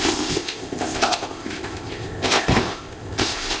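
Cardboard shipping box being lifted off a foam-packed computer case: irregular cardboard scraping and rustling, with a louder rustle about two and a half seconds in and a short knock shortly after.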